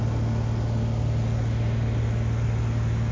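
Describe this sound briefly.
ICP Savannah ultralight's engine and propeller droning steadily, heard from inside the cockpit in flight.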